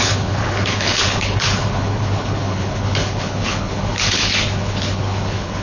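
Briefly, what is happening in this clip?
A Siamese kitten scrambles through a fabric play tunnel and against a cardboard box, making scattered short rustles and scratches in several clusters.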